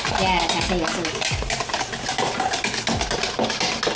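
Wire balloon whisk beating cream in a bowl: a rapid, uneven run of clicks as the wires knock against the bowl.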